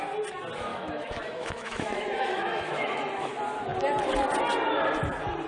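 Indistinct voices and chatter echoing in an indoor hall, with a few light knocks.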